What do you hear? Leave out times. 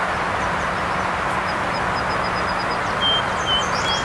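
Steady outdoor background rush with faint high bird chirps.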